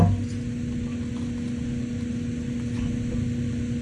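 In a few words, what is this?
hole punch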